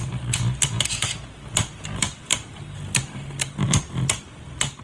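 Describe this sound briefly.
Two Beyblade Burst tops spinning in a plastic stadium: a steady low whir of their tips on the stadium floor, with sharp, irregular clacks as they strike each other.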